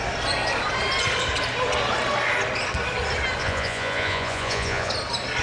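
Basketball arena sound during live play: a basketball bouncing on the hardwood court now and then over a steady murmur of the crowd.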